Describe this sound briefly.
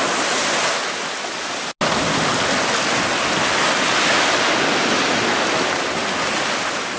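Small waves breaking and washing up a shelly sand beach.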